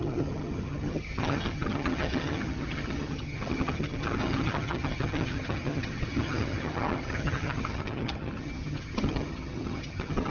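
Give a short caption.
Downhill mountain bike ridden fast over rough trail: a continuous clattering rattle of chain and frame and tyres on dirt, over a steady low rumble.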